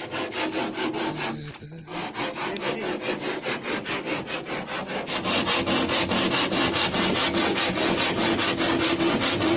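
Handsaw cutting through a plywood sheet with quick, even back-and-forth strokes, trimming the sheet to size. There is a brief pause about a second in, and the sawing stops suddenly just before the end.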